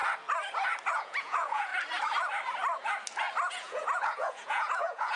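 Dog barking rapidly and continuously in high-pitched yaps, several a second.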